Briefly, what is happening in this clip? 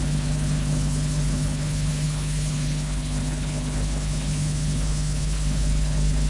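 Steady electrical hum with hiss on the sound channel of an off-air satellite TV feed showing a caption, with no programme sound.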